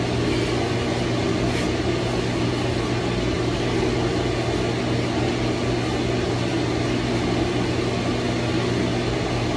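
Steady low room hum with a faint hiss behind it, unchanging, with no knocks or clanks from the dumbbells.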